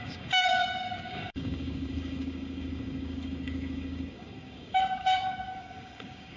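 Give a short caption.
Locomotive horn sounding three blasts on one note.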